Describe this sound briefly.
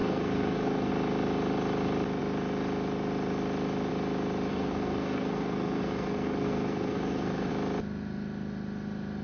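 Portable generator engine running steadily at a constant speed.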